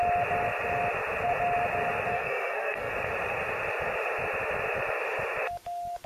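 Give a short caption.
Amateur-radio transceiver on Morse code (CW): first a Morse signal beeping through receiver static.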